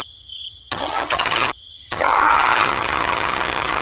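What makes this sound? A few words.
tractor engine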